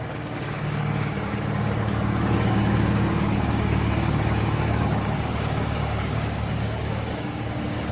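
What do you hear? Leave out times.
Wood chipper and hammer mill machinery running: a loud, steady mechanical drone with a low hum.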